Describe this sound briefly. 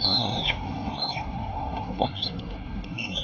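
Asian small-clawed otter squeaking: a run of high, thin chirps that sweep downward, some of them wavering, coming in two spells, with a few low bumps in between.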